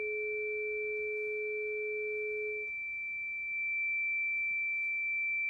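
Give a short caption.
Two steady sine-wave test tones from function generators, one of about 432 hertz and a higher one of about 2,300 hertz.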